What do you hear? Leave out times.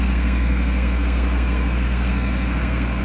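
A tugboat's engine running steadily with a deep, even drone.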